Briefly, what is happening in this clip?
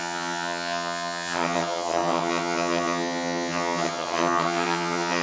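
Petrol chainsaw carving into a standing wooden log. The engine runs continuously, its pitch rising and falling as the bar bites into the wood and is eased off.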